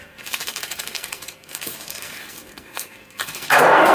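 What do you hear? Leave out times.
Sticky tape stuck to a cat's paws crackling and slapping against concrete as the cat walks and shakes its legs.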